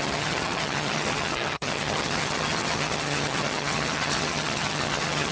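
Steady, even hiss of outdoor background noise, broken by a very short drop-out about one and a half seconds in.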